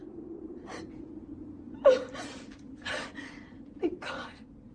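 A person gasping and breathing hard: a faint breath, then from about two seconds in four or five sharp, breathy gasps, over a low steady hum.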